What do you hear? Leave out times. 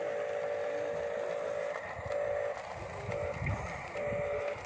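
Electric motors of radio-controlled Huina construction models whining and switching on and off in short runs as the controls are worked.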